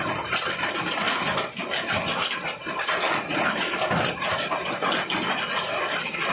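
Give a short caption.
Hail pelting down: a steady, dense clatter of countless small hailstone impacts.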